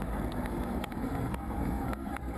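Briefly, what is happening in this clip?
In-cabin sound of a Factory Stock Chevrolet Monte Carlo dirt-track race car at speed. The engine note rises and falls in long sweeps, revving up and backing off around the track over a rough, steady rumble.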